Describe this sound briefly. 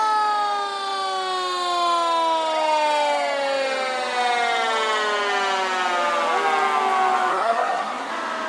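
Fire engine siren wailing.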